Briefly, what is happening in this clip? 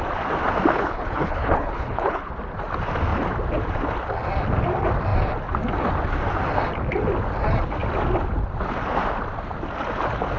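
Wind buffeting an action camera's microphone: a steady rushing noise that swells and dips in gusts, with no engine tone in it.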